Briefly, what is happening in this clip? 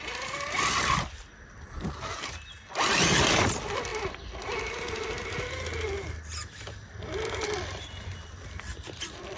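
Electric RC scale crawler's motor and gears whining as it crawls over dry leaves and climbs a dirt mound, the whine rising and falling with the throttle.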